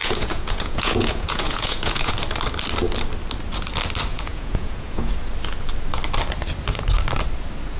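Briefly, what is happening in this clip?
Crinkly plastic snack bag being handled, torn open and shaken so marshmallows tip out onto a plate; irregular crackling and rustling of the film, busiest in two spells.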